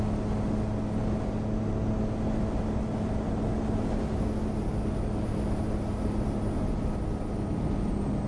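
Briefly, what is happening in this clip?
Motorcycle engine running at a steady cruising speed, heard under heavy wind and road noise on the microphone.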